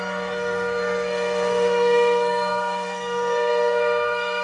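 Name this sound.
siren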